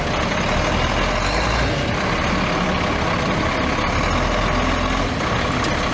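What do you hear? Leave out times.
Cummins ISB 5.9-litre inline-six turbo diesel of a 1997 Ford F800 truck running steadily.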